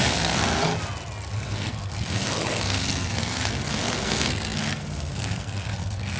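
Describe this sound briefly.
Full-size V8 pickup truck engines of demolition derby trucks revving hard and easing off, their pitch rising and falling again and again.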